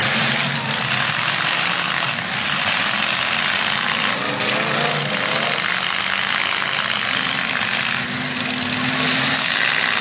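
Several demolition derby cars' engines running and revving together, loud and rough, with their pitch rising and falling as the drivers work the throttle.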